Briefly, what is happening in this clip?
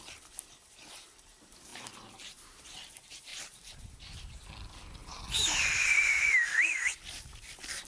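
Two Boston terriers tugging at a football.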